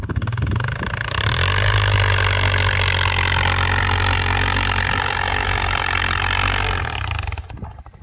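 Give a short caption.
ATV engine running hard at steady high revs under load as the quad climbs a steep snowy slope.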